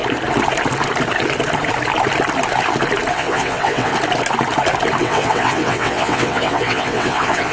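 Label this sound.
river water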